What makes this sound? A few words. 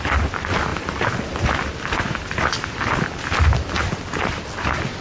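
footsteps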